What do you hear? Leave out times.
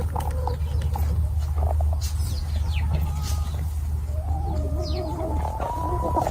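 Domestic hens clucking softly and murmuring as they forage, with scattered light clicks of pecking and scratching in dry leaves, over a steady low rumble.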